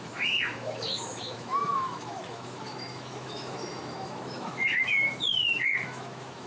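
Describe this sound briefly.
A songbird singing in two bursts of short chirping phrases with quick rising and falling whistles.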